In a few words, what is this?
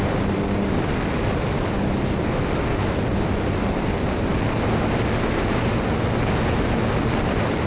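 model aircraft motor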